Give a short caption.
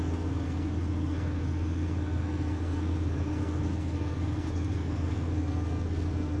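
New Holland tractor's diesel engine running steadily under load, heard from inside the cab as a constant low drone. A few faint clicks and knocks come through as it crosses rough ground.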